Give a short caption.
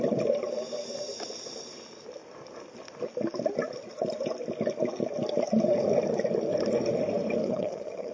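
Underwater sound of a scuba diver breathing on a regulator.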